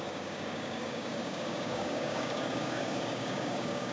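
2014 Toyota Hilux's engine running steadily at low revs under load as the 4WD crawls up a steep rutted track.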